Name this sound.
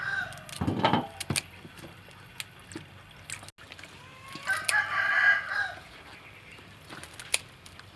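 rooster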